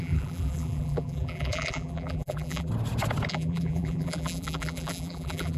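Scattered small clicks and taps of a Phillips-head screw being turned by hand into a sun visor clip bracket, sharpest about two seconds in and again past four seconds, over a faint low hum.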